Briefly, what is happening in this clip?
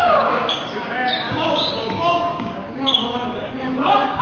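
Basketball bouncing on a wooden gym floor during a game, with players' shouts and calls echoing around the hall.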